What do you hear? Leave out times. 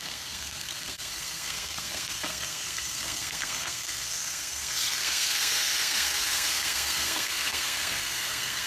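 Vegetables sizzling in hot oil in a small frying pan.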